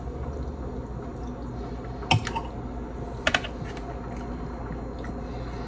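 A metal spoon clinking against a ceramic bowl: one clink almost two and a half seconds in and a quick double clink about a second later, over a faint steady room hum.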